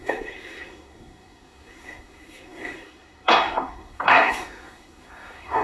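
A drinking glass set down on the kitchen counter among other glasses: two sharp clinks with a short ring, a little under a second apart, about halfway through.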